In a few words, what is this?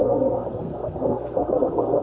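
aquarium filter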